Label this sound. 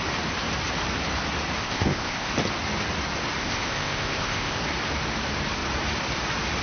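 hand clap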